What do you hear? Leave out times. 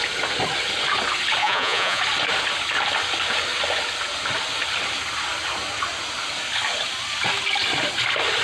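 Tap water pouring into a stainless steel basin while a bunch of Malabar spinach (alugbati) is washed by hand, with irregular splashes and knocks from the greens and hands in the water.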